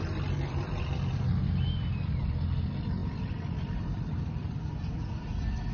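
Pickup trucks driving past one after another, their engines making a loud, steady low rumble.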